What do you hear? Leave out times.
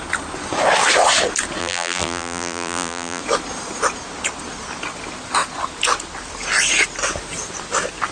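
Close-miked chewing of rice and pork, with many short wet mouth clicks and smacks.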